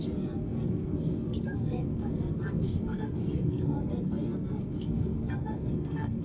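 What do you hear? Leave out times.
Steady low rumble of an E657-series electric train running at speed, heard inside the passenger car.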